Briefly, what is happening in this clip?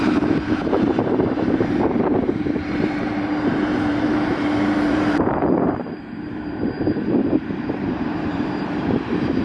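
An aircraft engine running with a steady drone and hum.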